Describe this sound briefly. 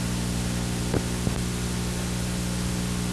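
Steady electrical mains hum with its overtones under an even hiss.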